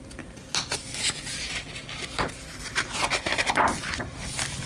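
A picture book's page being turned and handled: faint paper rustling with a few sharp clicks, the strongest about half a second in.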